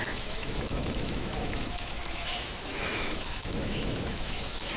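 Typing on a computer keyboard: an irregular run of light key clicks as a chat message is typed out.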